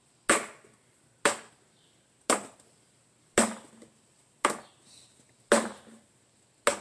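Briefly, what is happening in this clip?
A talwar striking a wooden practice pell.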